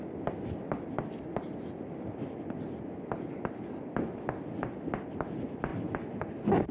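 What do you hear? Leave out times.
Chalk writing on a chalkboard.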